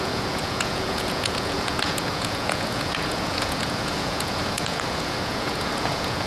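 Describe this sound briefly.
Large wood bonfire burning: a steady hiss of flames with irregular sharp crackles and pops from the burning branches, sparks flying.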